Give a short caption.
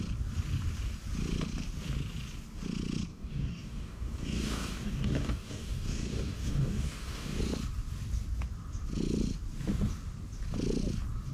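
Cat purring close up while being stroked on a lap.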